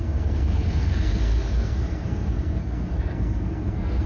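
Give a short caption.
Steady low rumble of background noise inside a car cabin, with no distinct events.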